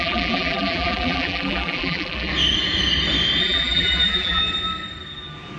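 An MP89 rubber-tyred Paris Métro train running into the platform with a steady rumble. A high squeal sets in about two and a half seconds in, and the sound dies down near the end as the train slows.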